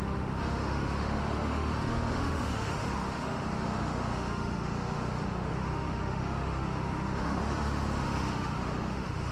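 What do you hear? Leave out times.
Go-kart engine running hard through a lap, its note rising and falling with the kart's speed, over steady rushing noise.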